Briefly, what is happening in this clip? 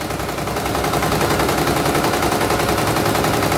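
CNY E900 computerized embroidery machine stitching at speed: the needle bar rattles rapidly and the embroidery arm moves the hoop. The machine is test-running after its mainboard was replaced.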